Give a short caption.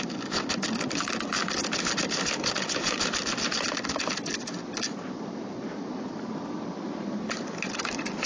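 Socket ratchet clicking in quick runs as bolts are undone on a motorcycle frame, in several spells with short pauses, mixed with light clinks of tools and metal parts.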